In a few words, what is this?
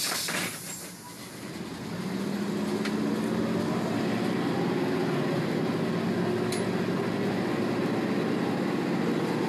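bus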